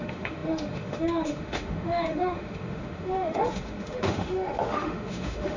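Children's voices talking in the background, with a few sharp clicks and knocks from kitchenware being handled, the loudest about four seconds in.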